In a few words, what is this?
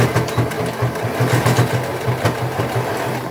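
sewing machine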